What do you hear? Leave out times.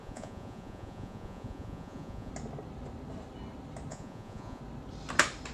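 Computer keyboard typing: a few scattered key clicks.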